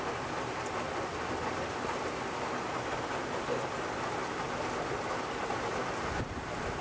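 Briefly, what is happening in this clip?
Heavy rain pouring down in a severe thunderstorm, a loud steady hiss.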